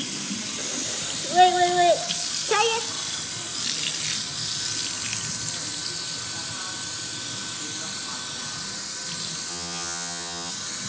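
Kitchen faucet running steadily into a stainless-steel sink, the stream splashing over a head of curly hair as residue is rinsed out of the scalp.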